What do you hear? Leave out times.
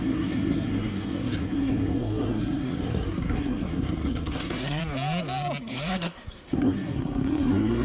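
GasGas MC250 two-stroke motocross bike ridden hard on a sandy track, its revs rising and falling through the turns.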